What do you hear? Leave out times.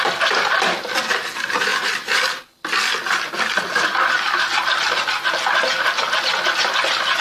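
Wire balloon whisk beating quickly around a plastic bowl, its wires scraping and clicking against the sides through a runny, sugary syrup.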